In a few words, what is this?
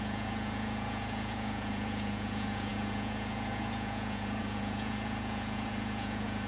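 engine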